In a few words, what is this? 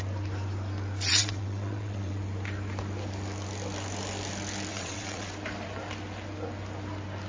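bicycle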